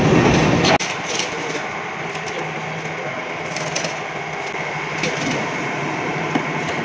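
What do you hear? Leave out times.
CNC oscillating knife cutting machine running loudly on a polyester fiber acoustic panel.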